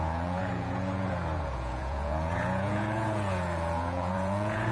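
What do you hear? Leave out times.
Off-road 4x4 engine revving up and down under load.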